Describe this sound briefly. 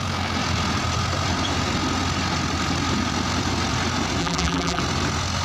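Ford tractor's diesel engine running steadily under heavy load as it tows a loaded truck.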